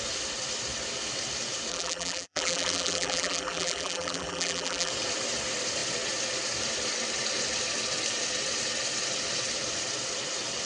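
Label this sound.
noise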